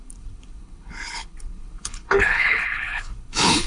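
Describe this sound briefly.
A person's breaths and sighs: about six separate breathy bursts.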